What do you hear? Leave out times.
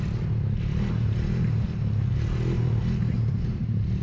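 Honda TRX250EX ATV's single-cylinder four-stroke engine running as the quad is ridden along, at a fairly steady, even level.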